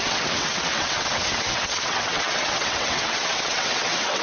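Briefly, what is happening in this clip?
Hail mixed with heavy rain pelting a shingled roof: a loud, steady, dense hiss of small impacts.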